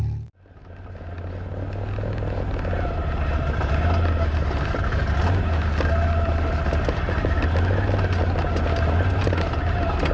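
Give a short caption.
Off-road vehicle engine running under load at changing revs, rising and falling in steps.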